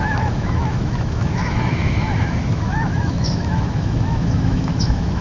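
A flock of Canada geese honking in flight: many short, overlapping calls one after another, over a steady low rumble.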